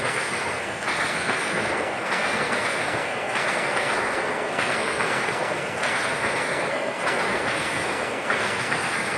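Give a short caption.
A D19E diesel-electric locomotive sounds its horn.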